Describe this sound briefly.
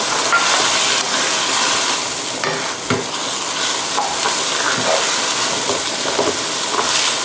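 Shrimp and water mimosa sizzling in a hot nonstick wok as they are stir-fried, with a steady frying hiss.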